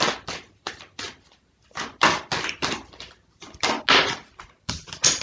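A tarot deck being shuffled by hand: a run of short, irregular card slaps and snaps, the sharpest about four seconds in.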